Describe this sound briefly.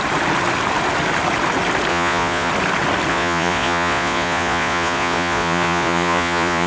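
Steady rush of running water, flowing through a rocky moat.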